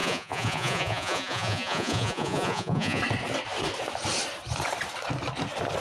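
Nylon fabric cover of a snow tube rustling and scraping as a folded rubber car inner tube is pushed into it by hand, with irregular soft knocks.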